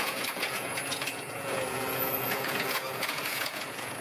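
A Scania OmniLink bus body being crushed and torn apart by scrapyard machinery: irregular cracks and crunches over the steady hum of the machine's engine.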